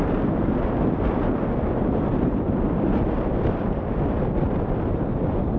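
Wind buffeting the microphone: a loud, steady noise that covers whatever else is on the field.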